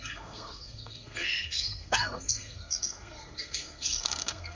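Javan myna calling in a run of squeaky chirps, whistles and rapid clicks, with a sharp whistle sweeping downward about one and a half seconds in.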